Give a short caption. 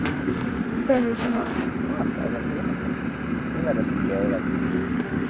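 Steady wind noise on the microphone of a parasailer aloft, with a low steady hum running under it.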